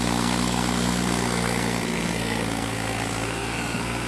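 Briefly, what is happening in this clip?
New Holland 3630 tractor's three-cylinder diesel engine working as it pulls a cultivator through the soil.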